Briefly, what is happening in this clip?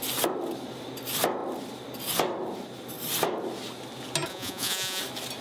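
A kitchen knife cuts through fruit on a cutting board. The blade makes a continuous scraping, sawing sound of rapid strokes.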